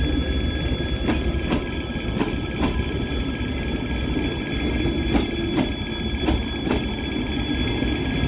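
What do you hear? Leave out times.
ES1P "Lastochka" electric train rolling past at low speed: a low rumble, wheels clicking irregularly over rail joints, and several steady high-pitched squealing tones.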